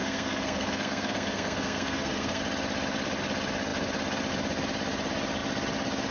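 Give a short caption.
Inboard engine of a Moken kabang house-boat running steadily, heard on board close to the engine.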